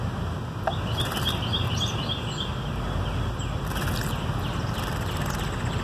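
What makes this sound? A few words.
songbird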